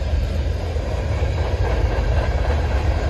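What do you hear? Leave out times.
CN freight train passing.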